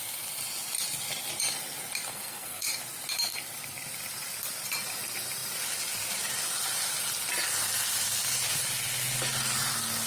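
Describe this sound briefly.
Pea and tomato-onion masala sizzling in a kadhai.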